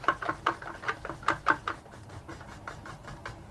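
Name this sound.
paint stirring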